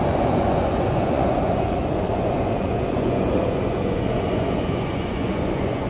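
Kaohsiung Metro train running through a tunnel, heard from inside the car: a steady rumble and rush of wheels on rail and air, getting a little quieter toward the end.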